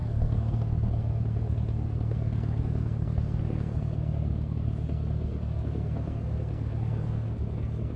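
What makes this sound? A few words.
boat engine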